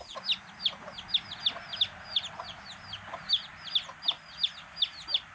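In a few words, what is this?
chicken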